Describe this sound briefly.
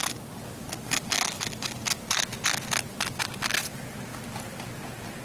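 A lop-eared rabbit crunching dry toast.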